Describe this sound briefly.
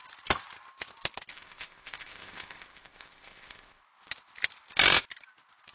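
Intermittent sharp clinks, knocks and rattles of tools and metal suspension parts being handled while a car's front suspension is stripped, with stretches of scraping and rustling.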